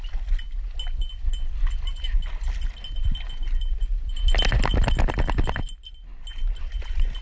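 A detector dog wading through marsh water and reeds, heard from a camera on its harness. A high, steady ringing from a bell on its gear jingles throughout, over splashing and rustling. About four seconds in there is a loud, fast rattling for about a second and a half that stops suddenly.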